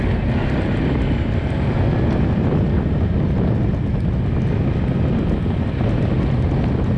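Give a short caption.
Quad bike (ATV) engine running steadily, loud and heavy in the low end.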